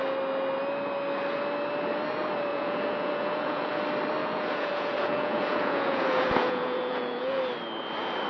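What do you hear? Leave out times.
Radio-controlled model airplane's motor and propeller whining steadily, heard from the onboard camera with a rush of air.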